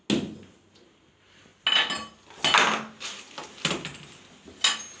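Metal tools and fittings clinking and knocking as they are handled, about half a dozen sharp strikes at uneven intervals.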